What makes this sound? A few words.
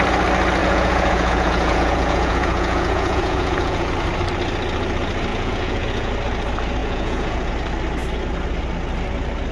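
truck engine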